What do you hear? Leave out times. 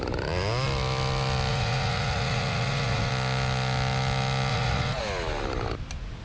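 Late-1970s Homelite Super 2 two-stroke chainsaw revving at full throttle while cutting branches.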